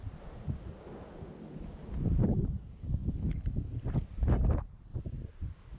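Gusty wind buffeting the microphone, a low rumbling rush with two stronger gusts in the middle.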